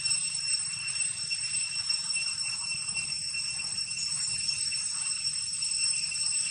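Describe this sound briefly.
Insects droning steadily outdoors: one high, even tone with fainter overtones above it, over a faint hiss.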